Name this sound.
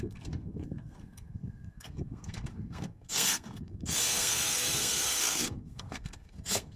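power tool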